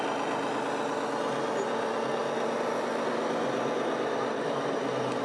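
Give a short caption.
Scale RC model trucks running, a steady mix of truck engine sound from their onboard sound units.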